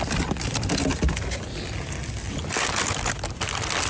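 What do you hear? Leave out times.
Plastic bags and plastic-wrapped packaging crinkling and rustling as items are rummaged through and pulled out, with scattered knocks of packages against each other.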